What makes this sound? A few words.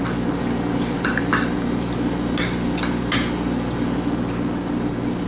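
fork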